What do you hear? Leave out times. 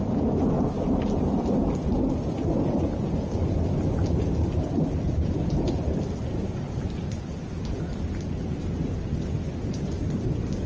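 Thunderstorm: long rolling thunder that rumbles almost without a break, rising and falling, over the patter of rain.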